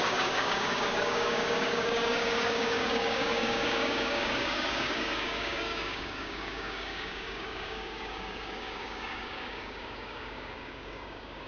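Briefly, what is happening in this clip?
ADAC rescue helicopter flying away after take-off.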